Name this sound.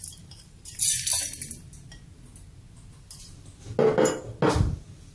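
pouring seeds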